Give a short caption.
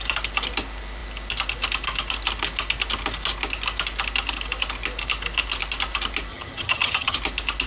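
Touch-typing at about 50 words a minute on a WASD Code v2 mechanical keyboard with tactile Cherry MX Clear switches: a rapid run of key clacks, broken by a few brief pauses between bursts.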